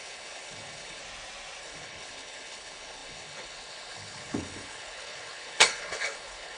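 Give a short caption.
Murukku dough deep-frying in hot oil in a wok: a steady sizzle.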